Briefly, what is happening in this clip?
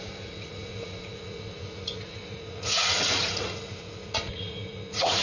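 Water poured from a cup into an aluminium pot on a gas stove.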